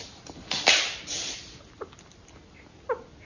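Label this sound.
kitten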